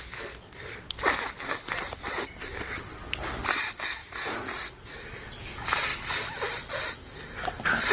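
Runs of about four quick sibilant 'ts-ts-ts' hisses, repeated every second or so, the kind of sounds made to catch a baby's attention. Near the end a baby gives a short coo that falls slightly in pitch.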